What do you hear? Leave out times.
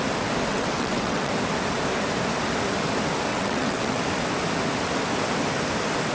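Whitewater rapids of the Yellowstone River rushing over rocks, a steady, unbroken rush of water.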